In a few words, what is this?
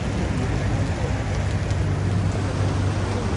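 rain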